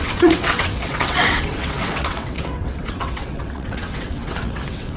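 Crisp crackling and rustling of a potato-chip packet being handled, busiest in the first two seconds and then fainter. A brief voice sound comes about half a second in.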